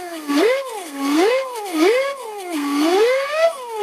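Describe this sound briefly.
Lego vacuum-driven turbine whining as it spins, its pitch rising and falling again and again as it speeds up and slows, with sharp clicks at some of the peaks.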